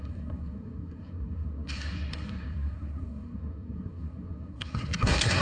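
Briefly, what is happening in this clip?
Kendo sparring.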